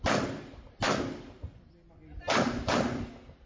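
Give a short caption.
Pistol shots from a red-dot-sighted production pistol on a practical-shooting stage. There are seven shots.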